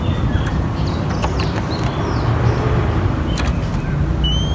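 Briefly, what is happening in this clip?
Oriental magpie-robins calling: a run of quick, short, falling chirps.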